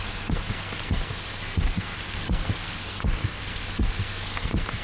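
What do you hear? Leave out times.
A heartbeat played on the soundtrack.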